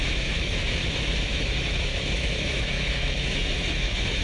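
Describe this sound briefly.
Steady wind rush on the microphone and road noise from a Kawasaki Versys 650 riding at road speed, with the parallel-twin engine droning underneath.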